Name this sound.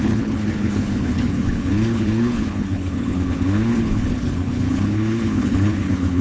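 snowmobile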